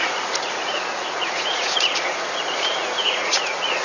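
Steady outdoor background noise with small birds chirping faintly and repeatedly throughout, and a few faint ticks.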